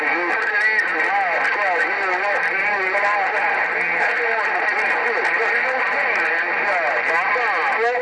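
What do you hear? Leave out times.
Voices of other stations coming in over a President HR2510 ten-metre transceiver's speaker, thin and narrow-sounding, with steady static hiss and scattered crackles.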